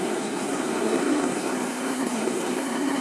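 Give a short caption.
High-speed tissue paper slitting machine running: a steady machine hiss with a few held tones.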